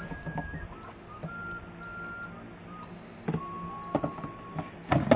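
Plastic drip tray of an electric grill clattering and knocking as it is pulled out, lifted and handled, with the loudest knock a little before the end. A thin tune of held tones that change pitch in steps runs underneath.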